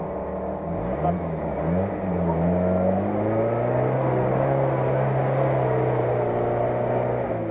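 UAZ-469 off-roader's engine revving under load as it churns through deep mud and water. The revs climb about a second in, hold high for several seconds, drop near the end, then rise again.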